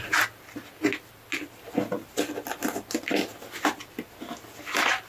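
Tarot cards being handled on a table: cards slid and turned over by hand, a string of soft scrapes and light taps with a longer slide about four and a half seconds in.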